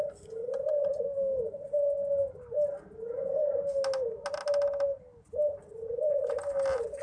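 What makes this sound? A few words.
dove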